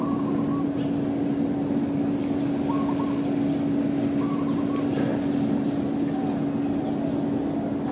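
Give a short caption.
Forest ambience: a constant high insect drone over a steady low hum.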